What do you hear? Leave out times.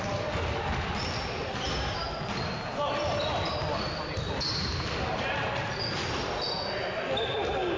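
Pickup basketball game on a gym's hardwood floor: a ball bouncing, short high sneaker squeaks, and players' indistinct shouts and chatter, all echoing in the large hall.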